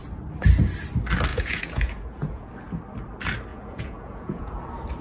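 A wooden interior door with a brass knob being handled: a run of knocks, scrapes and clicks, the clearest about half a second in and again about three seconds in, with rubbing and handling noise on the phone microphone between them.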